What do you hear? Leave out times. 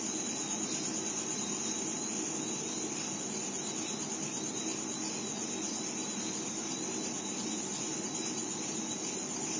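Steady, high-pitched chorus of night insects, unbroken throughout, with a fainter low hum beneath.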